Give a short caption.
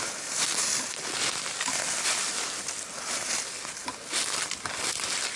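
Footsteps crunching through dry leaf litter and twigs on a forest floor, with clothing rustling.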